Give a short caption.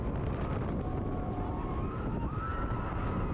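Wind blasting the onboard camera microphone over the rumble of the Iron Gwazi coaster train running at speed on its Rocky Mountain Construction steel track. Riders scream several times along the way.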